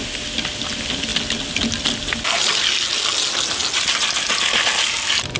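Coca-Cola poured from a plastic bottle over rusty cast iron in a plastic bin, fizzing and foaming with a steady hiss and small splashes. The hiss grows louder about two and a half seconds in and stops abruptly near the end.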